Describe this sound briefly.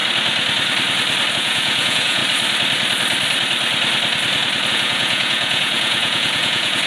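Motor-driven high-pressure washer pump running steadily with a fast, even pulse, over the hiss of water spraying from its hose.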